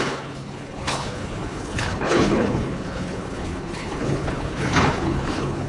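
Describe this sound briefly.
Demolition work: a hydraulic excavator's engine running with a steady hum, under irregular crashes, knocks and scrapes of concrete rubble being broken and moved.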